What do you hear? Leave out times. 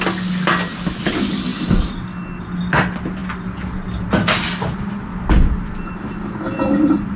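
Kitchen faucet running into a stainless steel sink while a plastic colander and a plastic cutting board are rinsed, with knocks and clatter as they bump the sink.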